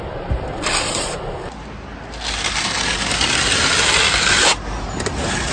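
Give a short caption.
Steel trowel and float working a thin coat of silicone render over a wall: a run of short rasping strokes.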